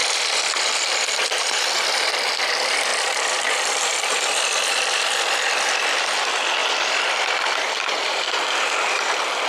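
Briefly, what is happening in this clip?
N-gauge model tram (Tomytec Hankai Mo161-class) running on the layout track: a steady small-motor whir and wheel hiss, with a few light clicks.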